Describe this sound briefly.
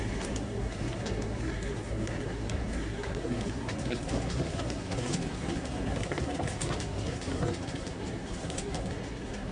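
Land Rover 4x4 driving along a rough green lane: a steady engine drone with knocks and rattles from the bumpy track.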